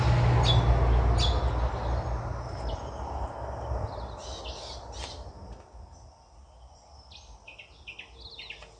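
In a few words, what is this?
blowtorch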